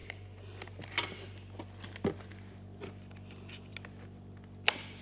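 Scattered small clicks and knocks of hands fitting a cable connector onto a battery in a plastic battery box, with a sharp click near the end, over a faint steady hum.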